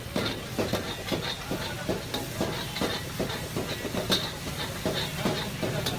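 Metal ladle and tongs scraping and clanking against a karahi wok about three times a second while meat sizzles in it over a steady hiss.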